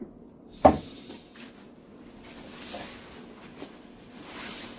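A single sharp knock about a second in, as a drinking cup is set down on a wooden board, then soft rustling and a breath blown out through puffed cheeks near the end.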